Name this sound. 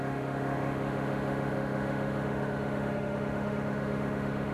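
car engine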